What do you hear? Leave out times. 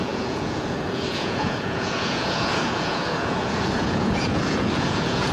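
Antonov An-124's four Progress D-18T turbofans heard from a distance as the freighter climbs away after take-off.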